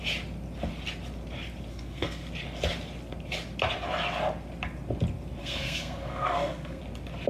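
Wooden spoon stirring a thick, wet meatloaf mixture of ground meat, oatmeal and breadcrumbs in a mixing bowl: soft squelching and scraping with small irregular clicks, and one sharp knock near the end.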